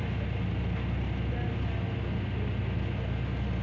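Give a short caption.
Boat engine running, a steady low hum that does not change.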